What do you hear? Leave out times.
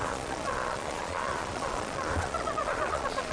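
A group of meerkats giving quick chirping, clucking calls in repeated bursts while the group moves together.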